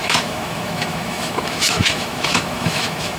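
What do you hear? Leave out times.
Japanese Pokémon trading cards being handled one at a time from a booster pack.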